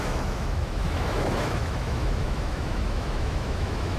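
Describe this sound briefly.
Heavy ocean surf in rough seas, big waves breaking one after another.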